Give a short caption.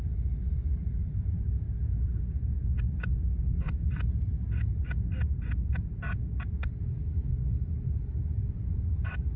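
A string of Canadian Pacific diesel-electric road locomotives (SD70ACu, SD60-3 and ES44AC units) rolling slowly past, their engines a steady low rumble. Sharp clicks and knocks come in groups over it.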